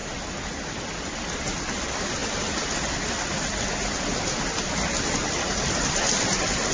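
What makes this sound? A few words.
rain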